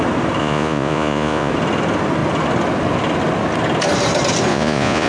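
Steady running of vehicle engines and traffic. About four seconds in comes a brief sharp clatter with a faint tone, then a few lighter clicks.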